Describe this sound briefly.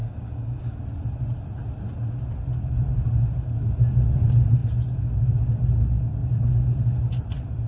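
Passenger train running on the rails, heard from inside the carriage.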